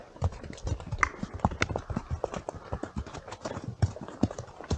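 Horses' hooves walking on a muddy trail: an irregular run of clip-clop steps, several a second.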